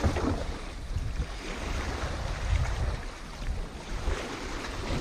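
Wind buffeting the microphone with a low rumble, over small waves washing onto the shore.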